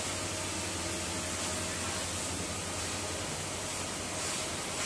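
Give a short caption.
Liton MHZ1560AX600II automatic finger joint machine line running steadily: motors, belt conveyors and roller tables moving wood blocks, with a constant low hum and a few sharp clicks and knocks.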